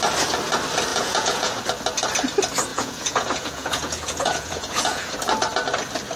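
Homemade wood gasifier running with its air blower: a low steady hum under rapid, irregular crackling and rattling clicks while the producer gas burns as a flare at the end of the outlet hose.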